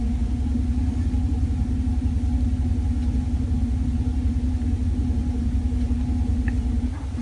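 Pickup truck idling, a steady low hum heard inside the closed cab, with a brief short sound near the end.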